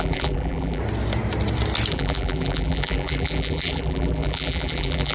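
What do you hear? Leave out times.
Foil ramen seasoning packet crinkling and crackling in short, irregular bursts of clicks as it is shaken and squeezed to empty the beef flavour powder.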